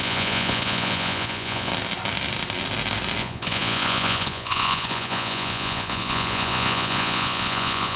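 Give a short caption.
Wire-feed (MIG) welder's arc crackling and hissing on steel, loud and steady in long runs broken by a short cut to silence.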